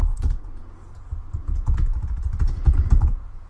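Typing on a computer keyboard: a quick, uneven run of keystrokes that stops about three seconds in.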